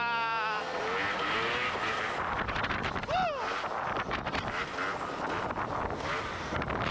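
Gilera Runner 180cc scooter engine revving up sharply about half a second in, then pulling steadily under way, with a brief rise and fall in revs near the middle. Wind rushes over the microphone throughout.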